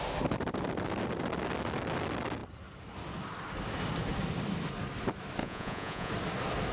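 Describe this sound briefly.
Strong, gusty thunderstorm wind buffeting the microphone: a loud, steady rush with sudden gusts.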